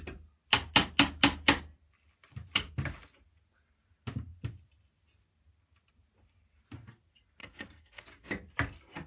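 Hammer blows on a chisel, chipping old ceramic wall tiles off: a quick run of about five sharp strikes about half a second in, then scattered single knocks.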